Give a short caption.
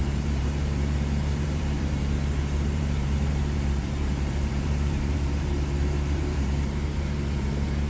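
Cessna 152's four-cylinder Lycoming O-235 engine and propeller running steadily in cruise, heard from inside the cabin.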